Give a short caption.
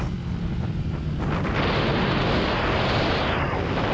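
Wind rushing hard over the microphone while riding a Honda RS150/Sonic 150 motorcycle, its single-cylinder engine running underneath.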